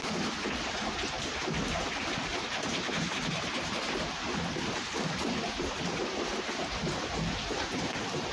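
Steady rain, with separate drops ticking on a wet wooden table.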